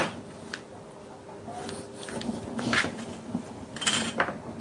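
A metal ruler and paper pattern pieces handled on a table: a sharp tap just after the start, then a few lighter taps and paper rustles around the three- and four-second marks.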